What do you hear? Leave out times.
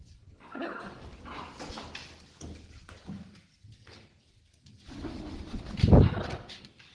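Parrots making assorted mumbling, whining calls.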